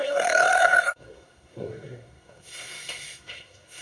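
A beatboxer holds one sung vocal note for about a second, sliding up slightly before it levels off, and it cuts off suddenly. Later comes a quieter hiss of an aerosol spray-paint can, in short blasts.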